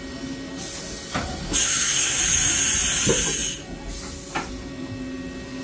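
Compressed-air blast hissing inside a Haas UMC-750 5-axis CNC machining center: a short hiss, then a loud one lasting about two seconds that stops sharply, and a brief hiss after it, with a few clunks from the machine and a steady hum beneath.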